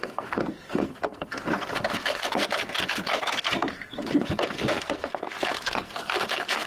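Crushed cheese crackers and flour rattling and crunching inside a lidded plastic container as it is worked by hand to mix them for breading: a dense, irregular run of quick crackles and ticks.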